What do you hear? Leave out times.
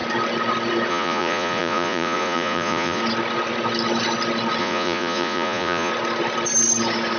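Wood lathe running with a steady hum while a hand-held chisel cuts along a spinning gamari-wood baluster.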